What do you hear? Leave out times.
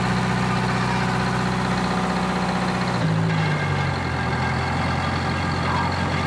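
Detroit Diesel 4-71 two-stroke diesel in a 1952 Unit crawler crane running steadily at raised speed.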